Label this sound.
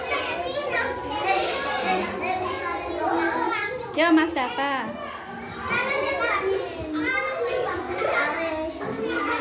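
blender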